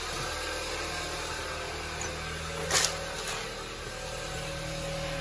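A 2015 Hyundai Elantra's four-cylinder engine idling steadily with a newly fitted catalytic converter, with one short knock about two and a half seconds in.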